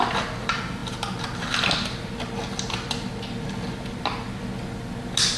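Spoon scraping and tapping yogurt out of a small cup into a glass mixing bowl: a few light clicks, the sharpest about five seconds in, over a steady low hum.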